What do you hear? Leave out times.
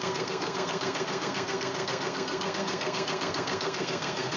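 CNY E900 computerized embroidery machine stitching a design: a fast, even rattle of needle strokes, with a motor whine that rises and falls in pitch and louder stretches that come and go.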